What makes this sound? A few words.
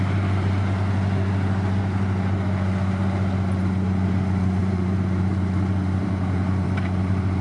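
bulldozer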